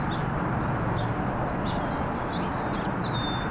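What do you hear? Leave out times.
Lesser goldfinch singing.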